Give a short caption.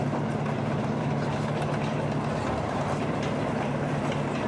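Panther tank's V12 petrol engine running steadily.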